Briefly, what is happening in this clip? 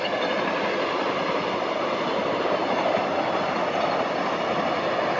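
Passenger train passing at speed.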